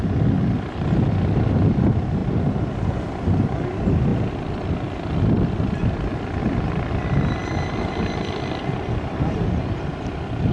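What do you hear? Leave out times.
Low, gusty rumble of wind on the microphone mixed with the distant engine noise of an ATR 72 turboprop airliner on approach and landing.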